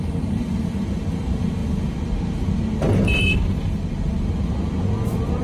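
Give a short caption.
Excavator engine and hydraulics running steadily under load, heard from inside the operator's cab as a bucket of dirt is dumped into a dump truck.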